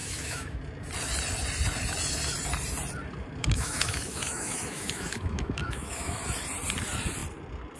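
Aerosol can of copper spray paint spraying in bursts, the hiss breaking off briefly four or five times as the can is released and pressed again.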